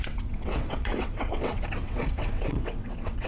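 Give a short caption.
Chewing and irregular crunching as someone eats a birria taco and raw jalapeño slices.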